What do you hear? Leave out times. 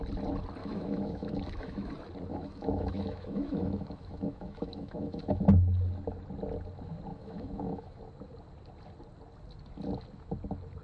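Canoe being paddled: a wooden paddle dipping and pulling through the water in uneven strokes with splashing.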